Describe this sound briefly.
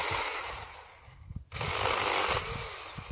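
Power saw cutting tree branches in six short bursts, its motor whine rising and falling within each cut and dropping away in the pauses between.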